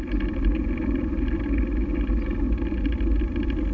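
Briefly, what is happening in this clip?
Steady low rumble of wind buffeting and road vibration on a bike-mounted GoPro while riding over pavement and paving stones.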